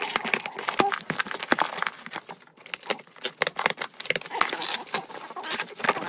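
Packing tape on a cardboard box being slit with a key and peeled off, a dense run of crackles and rips, with a keyring jangling.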